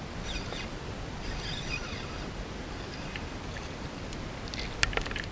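A hooked bass thrashing and splashing at the water's surface beside the kayak: a cluster of sharp splashes about four and a half seconds in, over a steady outdoor hiss.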